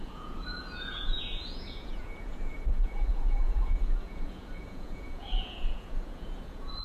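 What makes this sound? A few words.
animal calls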